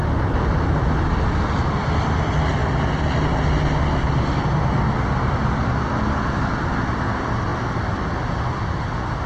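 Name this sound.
road traffic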